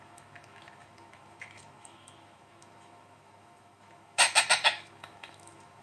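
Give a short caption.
A week-old Indian ringneck parrot chick calling for food while being hand-fed.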